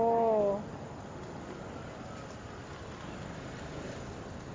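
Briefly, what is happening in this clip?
Large pot of water at a rolling boil, a steady wash of noise.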